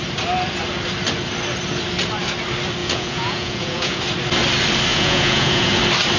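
Bakery bun-line machinery running: a steady mechanical hum with scattered clicks and clacks, joined about four and a half seconds in by a louder, steady hiss.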